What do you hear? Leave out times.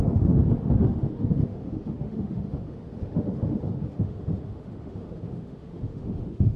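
Thunder.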